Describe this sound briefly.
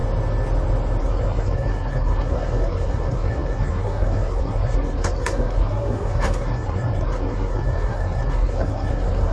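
Steady low drone of a ship's machinery running.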